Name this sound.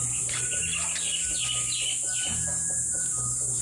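birds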